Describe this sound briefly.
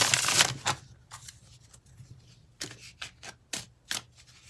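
A deck of tarot/oracle cards being shuffled by hand.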